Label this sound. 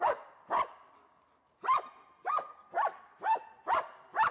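dog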